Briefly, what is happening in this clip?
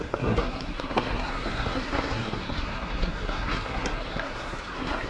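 Mountain bike rolling fast down a leaf-covered dirt singletrack: a continuous rush of tyre noise over dirt and dry leaves mixed with wind on the microphone, broken by sharp knocks from bumps in the trail.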